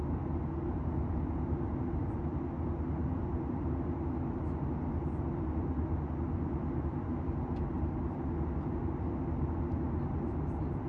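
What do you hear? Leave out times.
Steady Boeing 737-800 cabin noise: the constant drone of airflow and the CFM56 jet engines, with a steady low hum beneath it.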